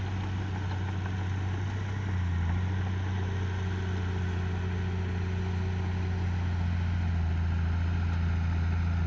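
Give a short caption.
Heavy earthmoving machine's diesel engine running steadily with a low drone, dipping briefly a few times.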